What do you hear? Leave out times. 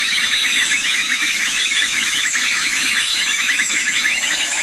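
A dense, steady chorus of high-pitched chirping and buzzing that does not let up.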